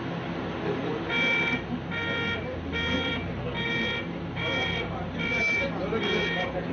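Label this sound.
horn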